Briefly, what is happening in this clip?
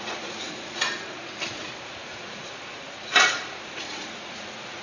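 A few sharp knocks and light clatters as cut foam discs are handled and set down on a wooden table.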